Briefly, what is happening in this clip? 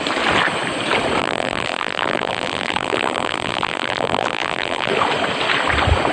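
Irregular sloshing and splashing of footsteps wading through shallow water and wet vegetation, a quick uneven series of splashes throughout.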